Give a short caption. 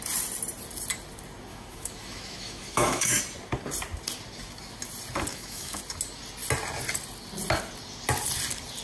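A metal spoon stirring a moist crumbled tofu and potato mixture in a stainless steel bowl. The spoon makes irregular clinks and knocks against the bowl, with soft scraping in between.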